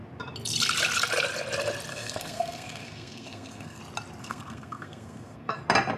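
Liquid poured from a pot into a tall glass, a splashing pour whose pitch rises as the glass fills, then tapering off. A few sharp clicks near the end.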